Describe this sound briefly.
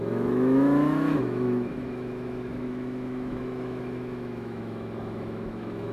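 Audi R8 V10 Spyder's naturally aspirated 5.2-litre V10 engine and exhaust as the car is driven hard: the engine note climbs in pitch under acceleration and drops back off throttle several times.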